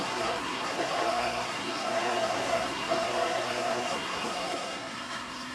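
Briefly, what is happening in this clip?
Milling machine running in back gear with a one-inch end mill cutting pockets in an aluminium plate. There is a steady motor and gear hum throughout.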